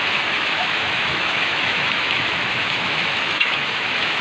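Heavy rain falling steadily on a waterlogged street.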